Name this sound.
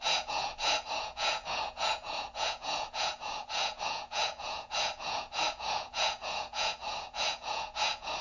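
breathing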